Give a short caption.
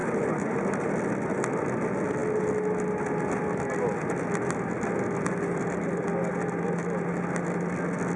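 Cabin noise of an Airbus A320 taxiing after landing, engines at idle: a steady rumble with a few constant hums.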